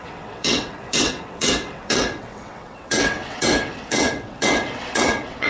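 Blacksmith's hand hammer striking a red-hot steel bar on an anvil to shape it, each blow with a short metallic ring. Four blows about two a second, a pause of about a second, then six more.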